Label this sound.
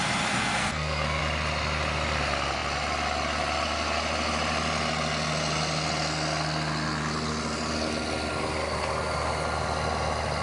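combine harvester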